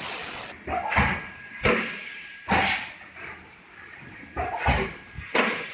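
Plastic-bottle blow-moulding machine cycling: a series of sharp pneumatic clunks and bursts of air, about six, at uneven intervals of roughly a second.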